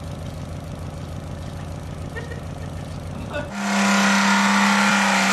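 A car engine idling with a low, even rumble. About three and a half seconds in, after a cut, comes a louder, steady high-revving drone from a Holden Commodore's engine held at speed, with a hiss over it, rising slightly near the end.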